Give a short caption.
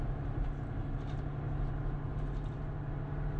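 Mercedes-Benz Citaro Facelift city bus's diesel engine heard from inside the bus.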